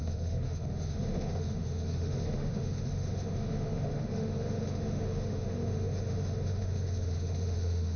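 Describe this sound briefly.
Suzuki DR650 single-cylinder engine running under way on a dirt track, with steady wind noise.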